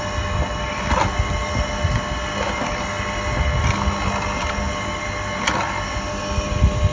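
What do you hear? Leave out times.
Motor-driven meat grinder running steadily with a mechanical hum while grinding bars of soap.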